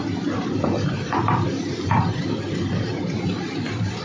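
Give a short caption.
Wooden spoon stirring sliced mushrooms in a granite-coated frying pan: irregular light knocks and scrapes of the spoon against the pan, about eight of them.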